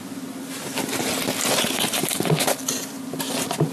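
Handling noise from a phone being picked up and set in position: faint rubbing, rustling and a run of small clicks and knocks, the last one just before the end, over a low steady hum.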